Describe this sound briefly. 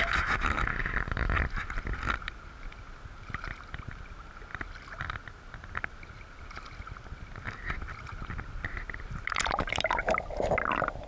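River water heard through a submerged action camera's waterproof housing.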